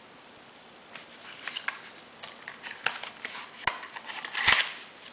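Small cardboard cosmetics box being handled and its contents fiddled with: rustling, scrapes and light clicks that start about a second in, with one louder scraping rustle near the end.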